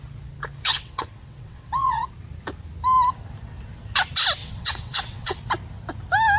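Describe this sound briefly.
Birds chirping: runs of sharp, high chips in quick series, broken by short pauses, with a short rising call now and then.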